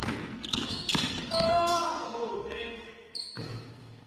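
Basketball bouncing hard on a hardwood gym floor in a large echoing hall, with sneakers squeaking on the court.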